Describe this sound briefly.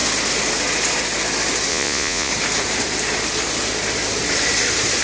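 Mahindra tractor's diesel engine running at a steady speed, driving a multicrop thresher shelling maize.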